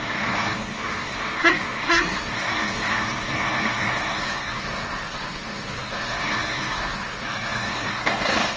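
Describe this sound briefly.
Loaded Mercedes-Benz Actros log truck's diesel engine running.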